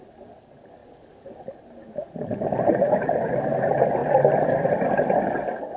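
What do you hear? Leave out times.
Scuba diver breathing through a regulator underwater.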